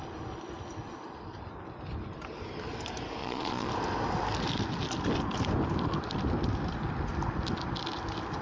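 Street noise: vehicle traffic rumbling, with wind buffeting the microphone and scattered small clicks.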